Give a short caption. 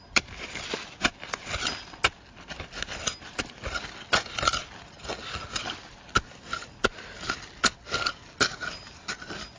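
Digging into dry, stony soil with a metal knife blade and bare hands.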